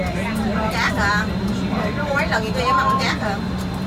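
A bus engine runs with a steady low drone, heard from inside the cabin, while passengers talk over it.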